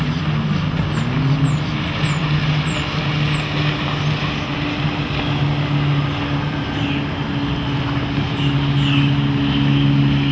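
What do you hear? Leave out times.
Boat's Volvo Penta 5.7 GL V8 inboard engine running steadily under way.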